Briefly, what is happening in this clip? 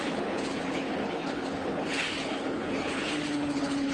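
Ikarus 280 trolleybus heard from inside while driving.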